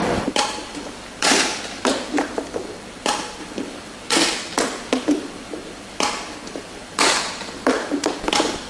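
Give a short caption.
Badminton racket striking the shuttlecock in forehand net kills.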